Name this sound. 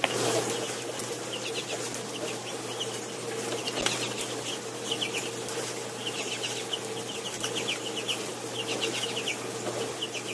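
finch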